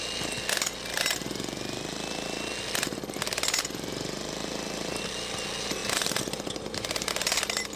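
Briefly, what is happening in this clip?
Jackhammer hammering its bit down into the ground in a steady, rapid pounding, with several brief louder bursts along the way.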